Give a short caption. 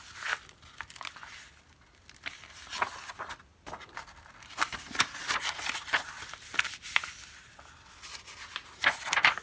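Pages of a thin printed paper manual being turned and smoothed flat by hand: a series of irregular paper rustles and crinkles with short pauses between them.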